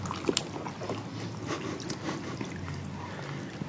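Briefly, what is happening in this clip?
Bath water splashing and trickling in a small plastic infant bathtub as a baby is bathed.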